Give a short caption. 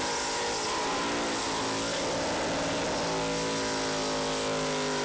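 Holden VK Commodore burnout car's engine held at high revs.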